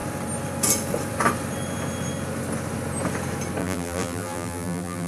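Heavy diesel engine running steadily under load as an excavator bucket pushes a dump truck out of a ditch, with two sharp metal knocks about half a second in and again half a second later, and fainter knocks further on.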